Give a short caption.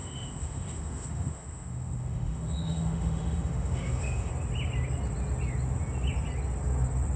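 Daytime outdoor ambience: a steady high insect drone with scattered short bird chirps over a low, steady rumble.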